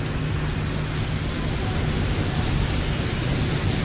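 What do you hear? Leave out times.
Strong storm wind blowing across a phone's microphone, a steady low noise with a lighter hiss above it.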